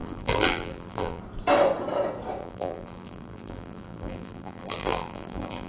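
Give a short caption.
A cooking spoon stirring meat in a metal pot on the stove, scraping and knocking against the pot's sides and bottom in a string of irregular clinks.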